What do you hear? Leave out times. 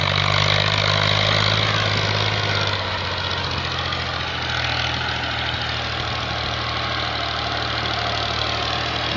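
Diesel engine of an orange New Holland tractor running steadily under load while hauling a heavily loaded sugarcane trailer.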